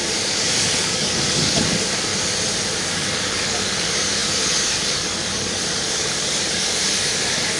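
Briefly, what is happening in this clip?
Helicopter running on the ground, a steady engine and rotor noise.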